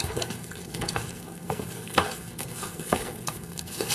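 A spoon stirring hot peanut brittle syrup thick with peanuts in a heavy saucepan, the boiling candy sizzling steadily underneath, with a few sharp knocks of the spoon against the pot. The mixture is at about 280°F, climbing toward the hard-crack stage, and is kept stirred so the peanuts do not burn on the bottom.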